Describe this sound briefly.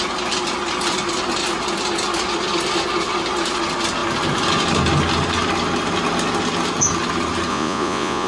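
Small electric flat-die pellet mill running steadily while pressing fish feed, with a dense crackle of clicks and rattles over its motor hum.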